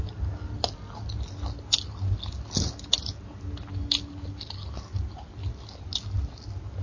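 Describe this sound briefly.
Close-up chewing of a mouthful of biryani rice and fried chicken, with wet mouth sounds and many small sharp clicks and crackles scattered throughout, over a low steady rumble.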